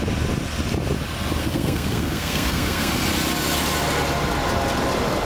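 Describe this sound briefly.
Farm tractor towing a silage trailer along a road.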